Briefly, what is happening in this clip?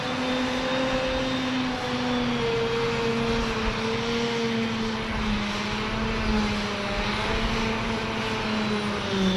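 Claas Jaguar 940 forage harvester chopping grass: a heavy diesel engine and the chopping and blowing gear running steadily under load.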